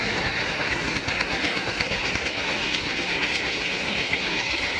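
Single-cylinder diesel engine of a công nông farm truck running steadily, with a fast even beat and a steady high hiss above it.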